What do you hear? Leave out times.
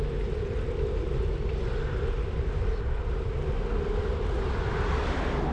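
Riding a bicycle on a tarmac road: steady wind rush over the microphone and tyre-on-road rumble, with a constant hum underneath.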